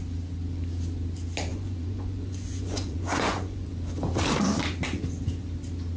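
A cat scrambling on the floor and brushing the fabric play tunnel: a short scuffle about three seconds in and a longer rustling scuffle about a second later, over a low steady hum.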